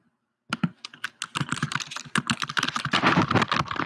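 Fast typing on a computer keyboard: a dense run of key clicks that starts just under a second in and grows louder toward the end.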